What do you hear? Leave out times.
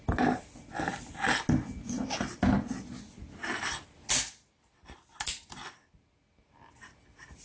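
Pietta 1851 Navy .44 cap-and-ball revolver being handled and its action worked by hand: a few knocks and rustles as it is picked up.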